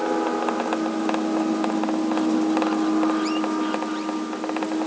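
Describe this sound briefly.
Extra-fine steel nib of a Pilot Penmanship fountain pen scratching across Rhodia paper in quick small strokes, with a few faint high squeaks from the nib.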